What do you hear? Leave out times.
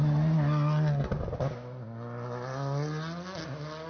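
Rally cars at racing speed, one after another: engines revving hard, the pitch climbing through each gear and dropping on each shift and lift-off. The sound changes abruptly several times as it switches from one car to the next, including a Mitsubishi Lancer Evolution on gravel.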